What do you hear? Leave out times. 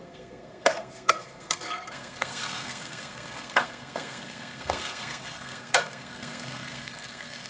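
A wooden spatula stirring a spicy red tteokbokki sauce in a nonstick frying pan.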